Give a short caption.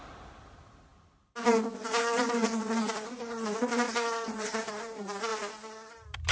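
A fly buzzing.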